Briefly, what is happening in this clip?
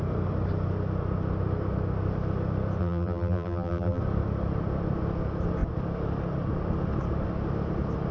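Motorcycle engine running steadily at riding speed, mixed with wind rush and tyre hiss on a wet road.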